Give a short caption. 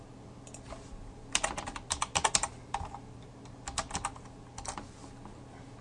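Computer keyboard being typed on.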